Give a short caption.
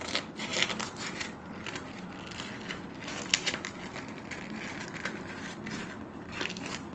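A crumpled A4 sheet of paper being folded and squeezed by hand.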